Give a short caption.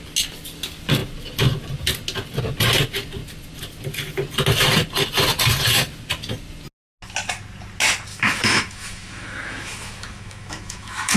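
Clicks and rustles of cable plugs being pushed into a homemade CNC router's mesh-cased power supply and stepper-driver box.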